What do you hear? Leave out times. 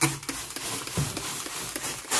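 Trigger spray bottle of Mr Muscle kitchen degreaser squirted again and again, each pull a short hiss with a click, with handling sounds from the hand and bottle in between.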